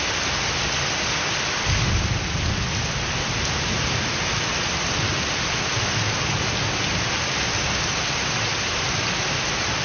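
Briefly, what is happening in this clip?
Heavy thunderstorm downpour, the rain hissing steadily.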